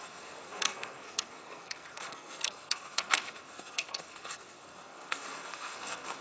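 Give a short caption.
Scattered light clicks and cloth rubbing from an engine-oil dipstick being wiped in a towel and handled among the hoses beside a tractor engine.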